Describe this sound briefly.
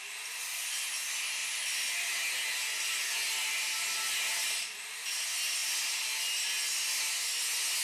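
Angle grinder grinding on the weld of a 6-inch schedule 80 steel pipe in two long runs.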